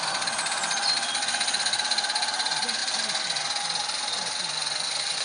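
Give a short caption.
Live-steam garden-railway locomotive running on the track.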